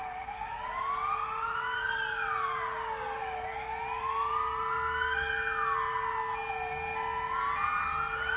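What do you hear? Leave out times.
Alarm siren wailing.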